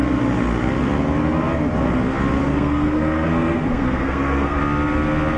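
Motorcycle engine at full throttle under hard acceleration, its pitch climbing in each gear and dropping at upshifts about two and four seconds in.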